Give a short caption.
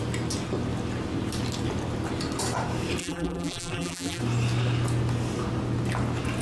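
Wet eating sounds: smacking and sucking on sauce-covered crab boil, with scattered sharp clicks over a steady low hum.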